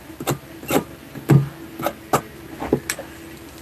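Light metal clicks and taps, about ten of them at irregular spacing, from tweezers working the coils on a rebuildable vape atomizer.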